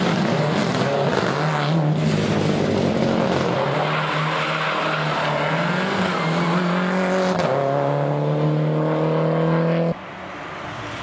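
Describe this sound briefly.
Subaru Impreza rally car's turbocharged flat-four engine at full throttle, its pitch climbing through the gears as the car drives past.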